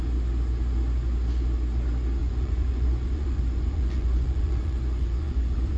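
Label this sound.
train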